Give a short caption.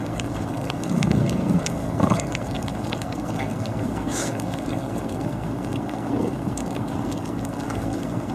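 A litter of Havanese puppies eating soft food from stainless-steel pans: steady wet lapping and smacking, with scattered small clicks and a few louder knocks.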